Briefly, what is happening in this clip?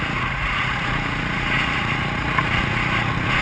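KTM dirt bike engine running under way on a trail, its pitch rising and falling with the throttle, over heavy wind noise and rattling.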